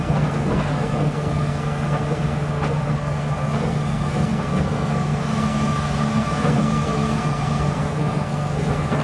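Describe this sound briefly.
Nippori-Toneri Liner car, a rubber-tyred automated guideway train, running at a steady speed along its elevated concrete guideway, heard from inside the car: a steady low drone with a fainter whine held level above it.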